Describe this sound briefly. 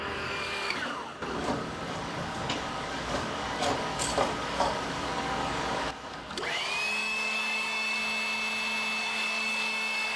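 Workshop power-tool noise.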